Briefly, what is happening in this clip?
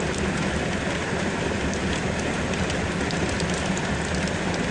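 Steady rain falling with running water, heard across several short clips.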